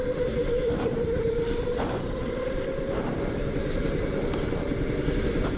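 Electric go-kart motor whining steadily under throttle, its pitch drifting slightly up and down, over a dense low rumble.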